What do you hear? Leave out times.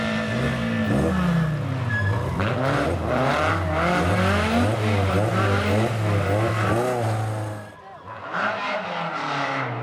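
Rally car engines at racing speed, their pitch climbing and dropping again and again as the drivers shift gears and lift off and back on the throttle.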